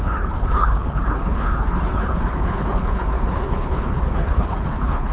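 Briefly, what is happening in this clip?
Crow cawing: a run of about seven evenly spaced caws.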